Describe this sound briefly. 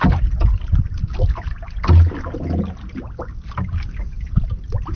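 Water lapping and gurgling against the hull of a small outrigger boat drifting at sea, over a low rumble, with scattered knocks.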